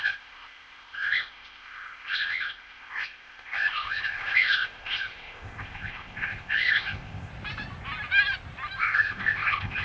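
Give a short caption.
Bean goose honking.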